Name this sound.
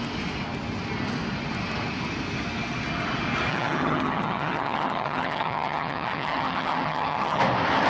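jet engine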